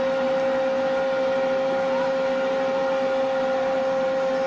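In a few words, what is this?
commentator voice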